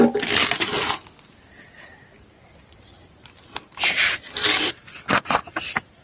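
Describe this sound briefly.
Paper rustling and scraping in a string of short, uneven bursts: the pages of a spiral-bound sketchbook being handled and turned.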